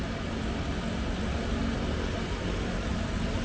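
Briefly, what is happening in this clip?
Steady road traffic: vehicle engines running and passing in a continuous low rumble.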